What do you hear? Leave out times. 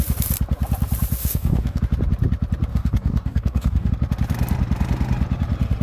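Quad bike engine idling close by.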